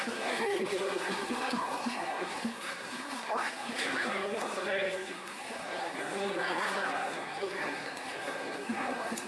Siachilaba Primary School, Binga, Zimbabwe - in between lessons...
… walking in between the class rooms of Siachilaba Primary School in Binga
7 November 2012